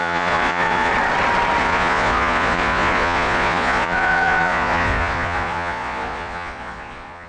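Audience applauding, with a few short cheers over the clapping; the applause fades out over the last few seconds.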